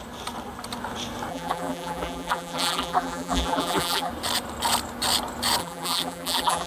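Socket ratchet clicking in short, uneven runs while a spark plug is loosened and backed out of a small lawnmower engine.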